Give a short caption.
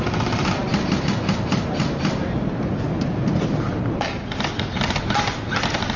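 Airsoft rifles firing in rapid bursts of clicks and snaps.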